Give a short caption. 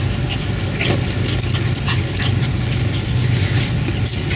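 Mi-ki toy dog moving about close to the microphone, with scattered sharp clicks over a steady low hum.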